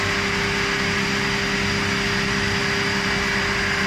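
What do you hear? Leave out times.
Steady hum of a powered-up plastic thermoforming machine, several fixed tones over a low drone, with a few short knocks as the mould is worked on.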